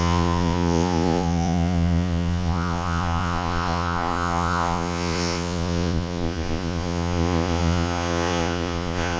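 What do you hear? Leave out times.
Motorcycle engine accelerating through the gears, its pitch rising and dropping back at each shift, over road and wind rumble.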